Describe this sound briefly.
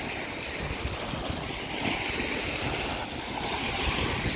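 Small waves washing on the shore, with wind buffeting the microphone.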